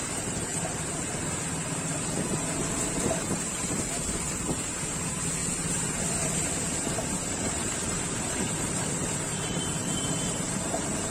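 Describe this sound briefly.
Motorcycle engine running at low speed in slow traffic, under steady wind noise on the microphone.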